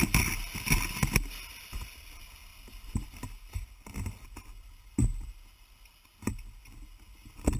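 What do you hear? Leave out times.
Handling noise from a plastic kayak being moved and dragged.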